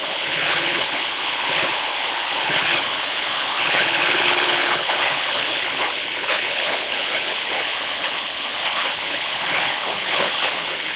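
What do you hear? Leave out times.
Industrial post-bed sewing machine stitching a leather boot upper in short runs, starting and stopping as the piece is turned, over a steady hiss.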